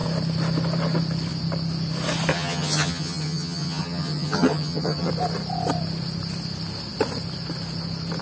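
Steady high-pitched drone of forest insects, with a low steady hum beneath and a few faint clicks and rustles scattered through.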